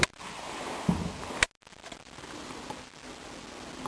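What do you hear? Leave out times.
Footsteps on a laminate floor, irregular soft thumps, with handheld-camera handling noise and two sharp clicks.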